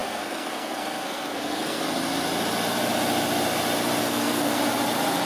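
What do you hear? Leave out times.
Northern Class 156 Super Sprinter diesel multiple unit idling at the platform with a steady engine note.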